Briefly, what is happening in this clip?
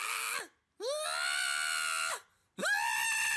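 A cat giving three long, loud yowls with short gaps between them.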